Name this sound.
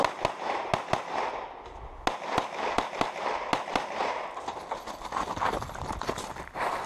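pistol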